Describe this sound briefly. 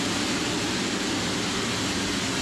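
LMS Black 5 4-6-0 steam locomotive hissing steam close to its wheels and motion, a loud, steady rush.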